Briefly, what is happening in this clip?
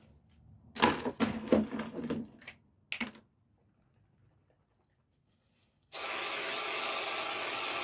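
Aerosol can of whipped cream spraying.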